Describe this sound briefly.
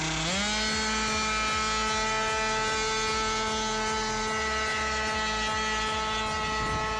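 Tuned two-stroke scooter engine revved in short, uneven blips.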